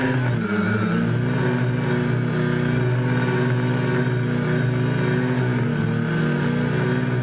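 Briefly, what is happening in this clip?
Quadcopter brushless motors and propellers in flight, heard close up from a camera on one of the arms: a steady whine of several tones.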